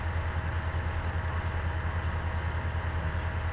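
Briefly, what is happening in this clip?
A steady low hum with an even hiss over it, unchanging in level and pitch, with a faint steady higher tone.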